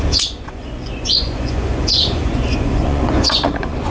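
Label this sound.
folding knife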